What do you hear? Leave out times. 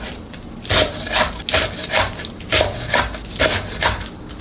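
Kitchen knife chopping blanched wild water dropwort (minari) into short pieces on a wooden cutting board.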